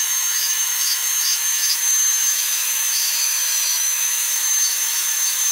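Dremel 3000 rotary tool running at high speed with a steady high whine, its diamond cylinder bit grinding feather detail into tupelo wood. The whine's pitch wavers slightly a few times.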